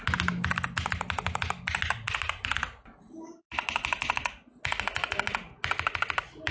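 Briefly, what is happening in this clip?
Fast typing on a Bakeneko 60 mechanical keyboard fitted with lubed Tecsee linear switches, a POM plate and PBT keycaps.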